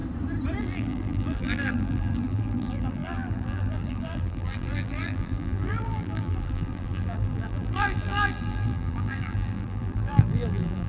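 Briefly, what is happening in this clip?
Footballers shouting and calling to each other across an outdoor pitch over a steady low rumble.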